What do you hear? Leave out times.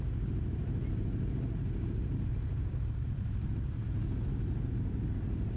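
Motorcycle engine idling steadily.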